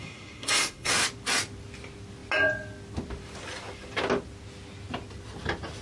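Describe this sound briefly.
Hands handling and fitting Depron foam and plywood model-aircraft parts on a cutting mat: irregular rubbing and scraping noises with light knocks.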